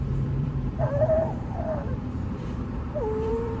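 A young child crying in short, wavering whimpers: one about a second in, a shorter one after it, and a lower, falling one near the end.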